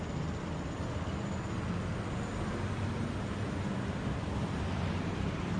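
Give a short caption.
Street traffic: a steady, loud roar of motor vehicles.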